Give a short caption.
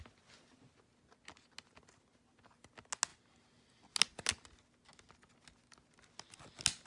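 Plastic DVD case and disc clicking and rattling as fingers work a disc loose from the case's centre hub: irregular sharp clicks.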